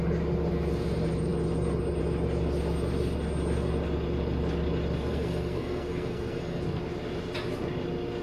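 City bus engine and road noise heard from inside the passenger cabin while the bus is moving: a steady drone with a hum. The deepest part of the rumble drops away about five seconds in.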